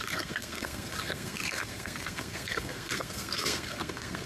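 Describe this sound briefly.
English setter chewing a piece of carrot: a faint run of quick, irregular crunches as her teeth bite through it.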